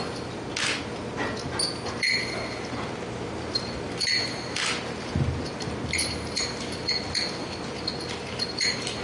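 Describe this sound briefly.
Irregular clinks and taps of small hard objects, with short bright ringing.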